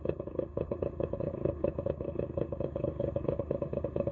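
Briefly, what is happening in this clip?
1973 Johnson 50 hp two-stroke outboard engine, cowling off, running steadily with a fast, even firing beat.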